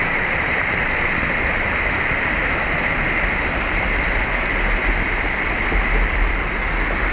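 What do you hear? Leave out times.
Clear river water rushing over rocks in small rapids and cascades, a steady, loud rush.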